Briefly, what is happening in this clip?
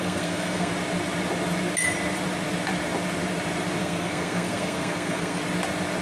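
Steady mechanical hum from a kitchen appliance.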